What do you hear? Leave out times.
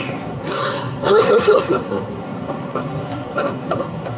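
A young woman giggling in short breathy pulses that trail off.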